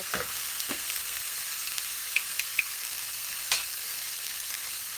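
Chopped purple cabbage sizzling steadily in a stainless steel pan over a gas flame, stirred with a wooden spatula. A few light clicks and knocks of the spatula against the pan, with a sharper knock about two-thirds of the way in.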